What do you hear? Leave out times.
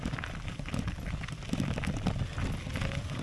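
Wind buffeting the microphone of a camera on a bicycle's handlebars: a steady low rumble with scattered knocks and rattles from riding over a bumpy path.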